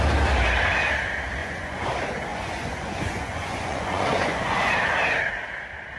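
Class 57 diesel locomotive, with an EMD two-stroke V12, passing close under power; its deep engine rumble fades within the first second. The rumble and clatter of Mk3 coaches rolling by follow, swelling again about five seconds in and dying away near the end.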